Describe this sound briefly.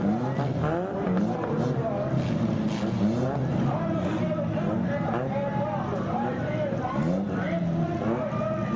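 Several demolition-derby mini cars' engines running at once, revved repeatedly so the pitch keeps rising and falling, over the murmur of a crowd.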